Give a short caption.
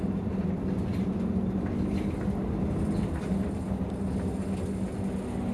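Nissan Diesel ADG-RA273MAN city bus's diesel engine, heard from inside the passenger cabin, running steadily as the bus drives.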